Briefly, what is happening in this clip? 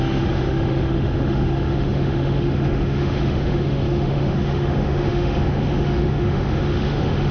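TVS Apache RTR 200 4V's single-cylinder engine running steadily at cruising speed.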